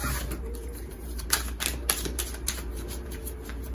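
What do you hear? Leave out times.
A deck of tarot cards being shuffled and handled on a table: irregular soft clicks and slaps of the cards, over a steady low hum.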